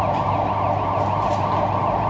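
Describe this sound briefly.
An emergency-vehicle siren in a fast yelp.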